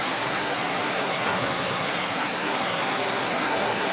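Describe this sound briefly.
Steady din of factory machinery, overhead conveyors and a press running.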